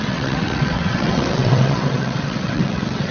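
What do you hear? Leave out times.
Motorcycle engine running steadily while riding in town traffic, heard from the bike itself.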